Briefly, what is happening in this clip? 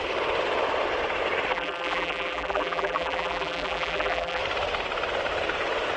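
Mitsubishi UH-60J helicopter's twin turboshaft engines and main rotor running steadily in low flight, a continuous even rush of sound.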